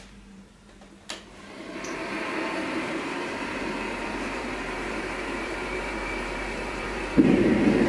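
Propane gas forge being lit: a sharp click, then the burner's steady rushing noise builds about one and a half seconds in and holds, jumping much louder and deeper about seven seconds in.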